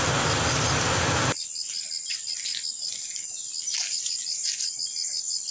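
A noisy hiss cuts off suddenly about a second in. Insects then trill: a steady high-pitched buzz over a rapid, even chirping, broken by a sharp click about three and a half seconds in.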